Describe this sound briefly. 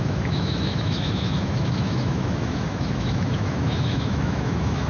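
Crickets and other insects calling at the swamp's edge: one steady high trill runs throughout.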